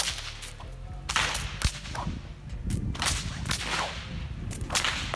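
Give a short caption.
Bullwhip cracking over and over.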